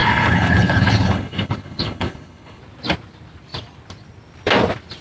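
Small hand tools worked over a CRT TV circuit board: a few short clicks and taps, then one longer scratch near the end, as of a brush stroke across the board. A low steady hum fades out during the first second and a half.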